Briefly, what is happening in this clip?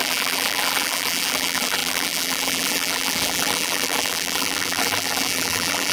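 20 kW IPG fiber laser cutting 50 mm mild steel with oxygen assist gas: a steady, loud hiss of the oxygen jet burning through the thick plate.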